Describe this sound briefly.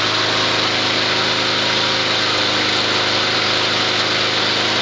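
Snapper walk-behind mower's petrol engine being started: a few clicks.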